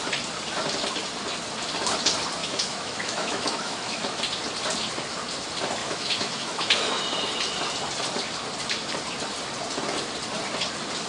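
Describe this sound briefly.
Steady rain of a storm falling, a continuous hiss with many small drop splashes and taps.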